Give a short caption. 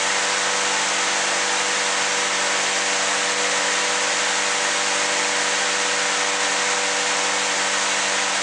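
Steady hiss with a low electrical hum of several fixed tones, unchanging throughout: the recording's own noise floor in a quiet room.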